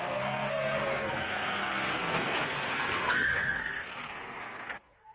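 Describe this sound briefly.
An open roadster's engine running at speed under many overlapping wavering calls.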